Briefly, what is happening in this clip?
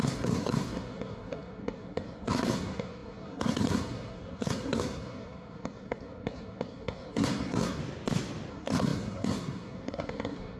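Aerial fireworks: a long run of sharp bangs as shells burst overhead, some singly and some in quick clusters.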